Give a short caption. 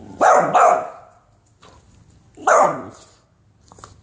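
Boxer puppy barking: about a dozen short barks, mostly in quick pairs.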